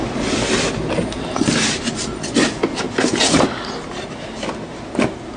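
Boxed Funko Pop figures being lifted out of a cardboard shipping case and set down on a table: light cardboard rustling and a handful of short knocks, the sharpest about one and a half and three and a half seconds in.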